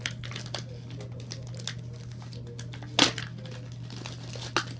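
Small toy packaging and its tape being crinkled and torn open by hand in quick, irregular rustles, with one louder rip about three seconds in.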